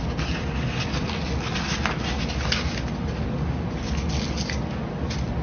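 Sandpaper rustling and crinkling as a strip of 400-grit is rolled up and worked into a black plastic pipe fitting, with a few light clicks and taps of the plastic as it is handled.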